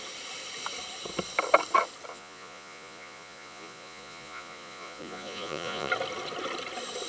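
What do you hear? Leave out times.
Scuba breathing heard underwater.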